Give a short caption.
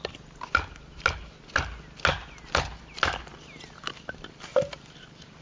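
Wood being chopped with a hand-held blade.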